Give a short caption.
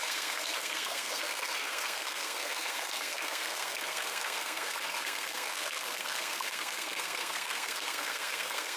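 Water cascading down a small waterfall over mossy rocks.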